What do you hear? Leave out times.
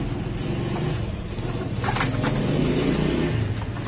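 A steady low mechanical rumble like a running engine, over faint hens in a coop.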